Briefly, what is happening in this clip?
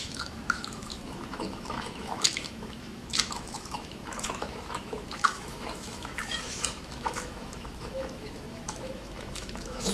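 Close-up eating sounds: wet chewing and lip smacks on chicken satay coated in curry sauce, a dense run of irregular small clicks and squelches, with rice and sauce squished by hand in the bowl.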